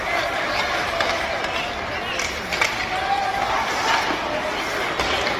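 Ice hockey arena crowd chatter during live play, with scattered sharp knocks of sticks and puck on the ice and boards.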